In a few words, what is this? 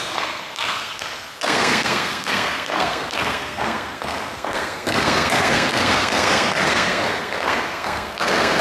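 footsteps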